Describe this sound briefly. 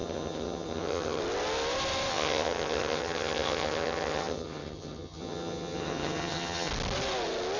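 FPV quadcopter's four Lumenier 2206 2000 kV brushless motors spinning 5-inch HQProp Bullnose props on a 4S battery: a loud, many-toned whine that rises and falls with the throttle.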